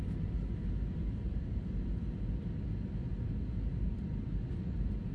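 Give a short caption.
Steady cabin noise of a jet airliner in flight: a deep, even rumble of engines and rushing air, with a faint steady high hum over it.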